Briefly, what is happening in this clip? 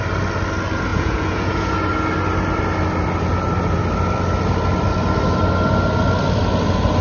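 Diesel farm tractor engine running steadily while pulling a plough, its pitch wavering only a little.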